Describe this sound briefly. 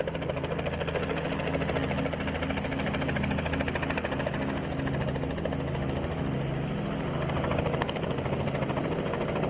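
Light helicopter flying in and hovering low over the ground, its rotor beating steadily over the engine's drone.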